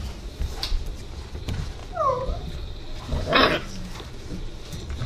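Inuit sled dog puppies at play: one gives a short falling yelp about two seconds in, followed by a brief rough, noisy vocal burst about a second later. Low knocks and bumps run underneath.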